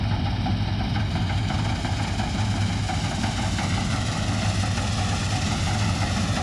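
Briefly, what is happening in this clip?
New Holland TX62 combine harvester running steadily as it cuts and threshes field beans: a continuous engine and machinery drone with a strong low hum.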